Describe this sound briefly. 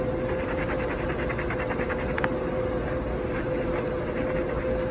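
Black marker scratching on paper in quick back-and-forth strokes, colouring in a drawn shape.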